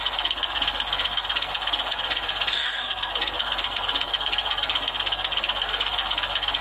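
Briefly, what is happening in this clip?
OO-gauge model train running on the layout: a small electric motor's whirr with a fast run of mechanical clicking from the wheels and drive.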